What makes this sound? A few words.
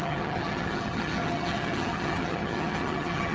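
mechanical drone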